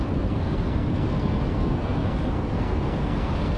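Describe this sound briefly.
A vehicle driving steadily along an unsealed dirt and gravel road: a constant low rumble of tyres on the loose surface and the running engine, with wind noise over it.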